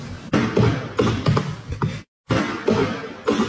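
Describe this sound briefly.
A baby goat's small hooves tapping and clattering irregularly on a hardwood floor.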